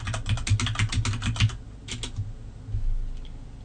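Typing on a computer keyboard: a quick run of keystrokes for about two seconds, a few more after a short pause, then a low thump about three seconds in before it goes quiet.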